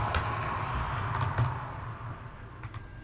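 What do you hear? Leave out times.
Bachmann BR Class 121 model railcar running past on the track, its motor whirring steadily with occasional sharp clicks from the wheels.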